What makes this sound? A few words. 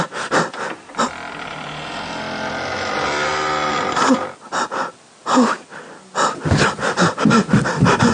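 breathing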